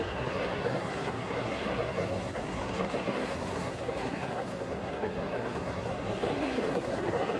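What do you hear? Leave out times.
Double-stack intermodal well cars of a CN freight train rolling past: a loud, steady noise of steel wheels on rail that does not let up.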